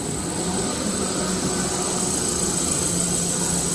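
XY-TQ-A-G glue-lamination embossing kitchen towel paper machine running at speed: a steady mechanical din with a low hum and a constant high-pitched whine.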